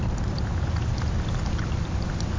Soundscapes > Nature
flood stream 1 - black river - 01.16.26
A tiny stream formed from the river flowing past its bank sings with birds and wind.
river, stream, water, wind